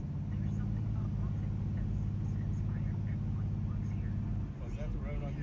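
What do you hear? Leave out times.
The big-block V8 of a 1970 Chevelle SS 454, heard from inside the car while driving.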